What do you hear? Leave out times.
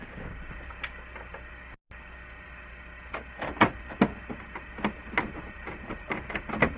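Plastic dashboard trim of a Jeep Cherokee XJ being handled and pressed back into place.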